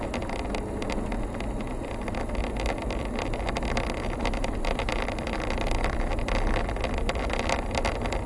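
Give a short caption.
Toyota car driving along a narrow paved road, heard from inside the cabin: a steady low engine and tyre rumble with occasional knocks and rattles.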